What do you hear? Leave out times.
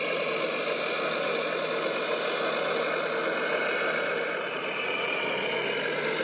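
Scale RC Volvo A45G articulated dump truck's engine sound running steadily.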